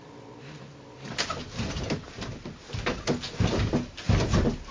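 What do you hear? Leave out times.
Irregular knocks, thumps and rustling in a small room.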